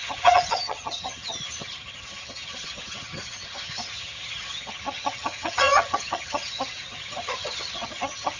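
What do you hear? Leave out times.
Chickens clucking in rapid runs.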